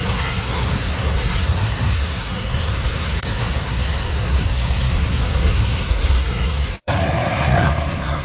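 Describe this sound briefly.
Steady rushing rumble of wind and a grass fire buffeting a phone microphone.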